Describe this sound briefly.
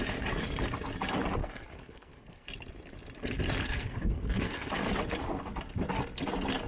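Hardtail mountain bike riding down a rough, rocky trail: continuous rattling and clattering of the bike over the ground, with tyre noise on dirt, easing off briefly a few times.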